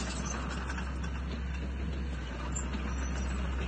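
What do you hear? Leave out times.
Heavy earthmoving machine's diesel engine running steadily with a deep drone that rises and falls a little in pitch as it works, with light rattling over it.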